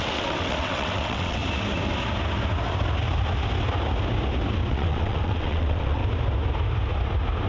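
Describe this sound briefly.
Airbus A330 airliner's twin Rolls-Royce Trent 700 jet engines spooling up to take-off power on a wet runway.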